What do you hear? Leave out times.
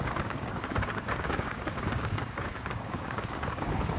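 Road and wind noise from inside a moving vehicle, a steady rushing hiss.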